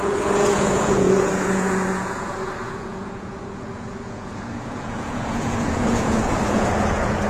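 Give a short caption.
Road traffic on a highway.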